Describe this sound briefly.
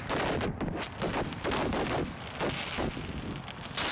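Fireworks fired at close range.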